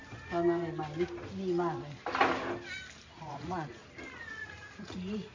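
Domestic cats meowing at feeding time: several short meows, one louder than the rest about two and a half seconds in.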